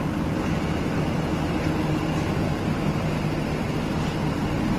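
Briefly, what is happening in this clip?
1991 Acura NSX's mid-mounted 3.0-litre V6 idling steadily.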